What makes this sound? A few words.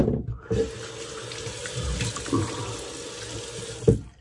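water tap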